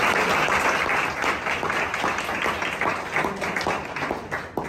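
A group of people applauding, dense clapping at first that thins out into scattered claps toward the end.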